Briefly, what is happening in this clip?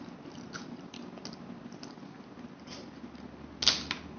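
Crunching of hard corn taco shells being bitten and chewed.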